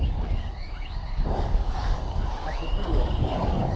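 Wind buffeting the microphone with a heavy, uneven rumble. Over it comes the faint, distant whine of electric RC cars' brushless motors, rising and falling in pitch as they accelerate and brake around the track.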